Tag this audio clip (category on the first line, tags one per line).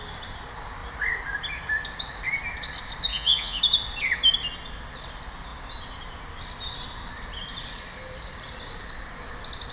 Soundscapes > Nature
alice-holt-forest
field-recording
meadow
nature
raspberry-pi
soundscape